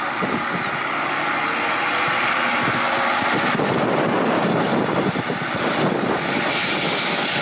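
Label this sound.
garbage truck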